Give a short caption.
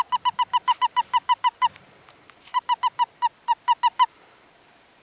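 A western toad chirping while held in the hand.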